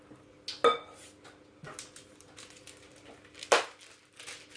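A silicone whisk stirring batter in a glass mixing bowl: a run of small taps and scrapes against the glass, with two louder clinks on the bowl about a second in and near four seconds, the first ringing briefly. A faint steady hum runs underneath.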